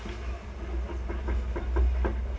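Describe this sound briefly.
A racing yacht under sail.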